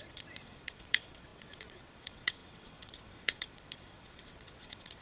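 Wood fire of split logs crackling: irregular sharp pops and snaps, about a dozen, some louder than others.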